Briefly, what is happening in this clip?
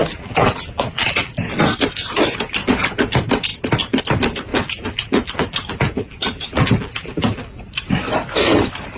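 Close-up eating sounds: noodles being slurped and chewed, with wet mouth smacks and a few longer slurps among the irregular clicks.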